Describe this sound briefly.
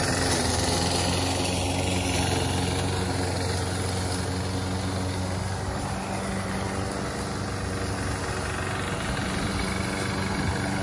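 Gas lawn mower engine running steadily at an even pitch as the radio-controlled mower drives and cuts grass.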